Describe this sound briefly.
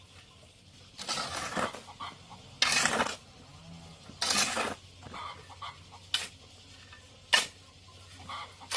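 A steel hoe dragging and chopping through a dry sand-and-cement mix on the ground. The first few strokes are longer scrapes.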